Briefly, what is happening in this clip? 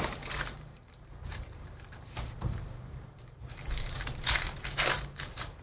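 Panini Phoenix football trading-card packs torn open by hand.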